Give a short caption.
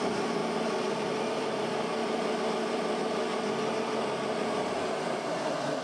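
Radio-controlled scale construction machines running, a dump truck and a Komatsu wheel loader: a steady whirr of electric motors and hydraulic pump, shifting in pitch a few times as they move and lift.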